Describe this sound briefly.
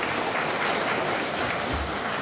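Audience applauding.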